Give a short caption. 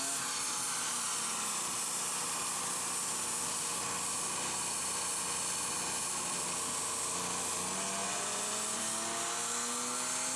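A Dinan-tuned BMW E46 M3's 3.2-litre straight-six runs on a chassis dyno over a steady loud rushing noise.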